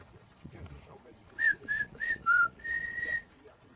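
A person whistling a short tune: four quick notes, the last dipping lower, then one longer held note.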